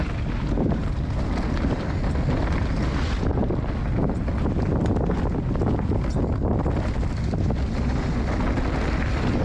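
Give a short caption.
Wind buffeting the microphone and the continuous rumble of a Juliana Roubion mountain bike descending a dirt and gravel forest trail at speed, with frequent knocks and rattles from the tyres and bike over bumps and stones.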